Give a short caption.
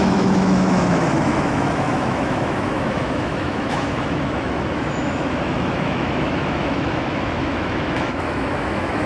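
Steady rumble of vehicle traffic.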